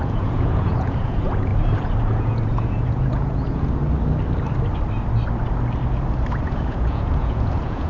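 Steady rush of flowing river water with a low rumble, and faint scattered clicks from a spinning reel being cranked.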